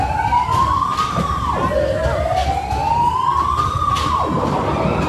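Siren-like wail on a fairground ride, rising slowly for about two seconds and then dropping off sharply, heard twice, over a steady low rumble of the ride with a few knocks.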